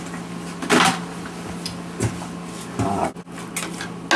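A stainless steel cooking pot and utensils being handled on the stovetop: a clatter about a second in, a few softer knocks, then a quick run of sharp metallic clinks near the end, over a faint steady hum.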